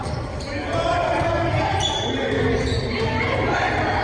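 A basketball bouncing on a hardwood gym floor in a large echoing gym, with voices talking in the background.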